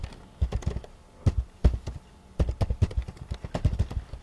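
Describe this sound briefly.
Typing on a computer keyboard: quick runs of key clicks in several bursts, with short pauses between them.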